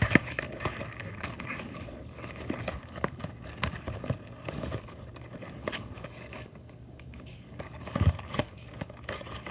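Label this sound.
paper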